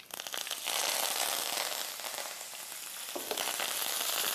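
Fresh curry leaves spluttering and crackling in hot oil with mustard seeds, dried red chillies, cumin and fennel: a tadka (tempering). Scattered crackles give way about a second in to a loud sizzle, which eases in the middle and swells again near the end as the pan is stirred.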